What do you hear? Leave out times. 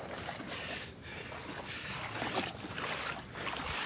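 Shallow water sloshing softly around someone wading, with a few faint splashes.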